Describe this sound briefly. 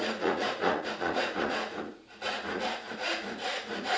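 Hand sawing black walnut with a brass-backed backsaw, cutting a dovetail. It starts with a few separate light strokes.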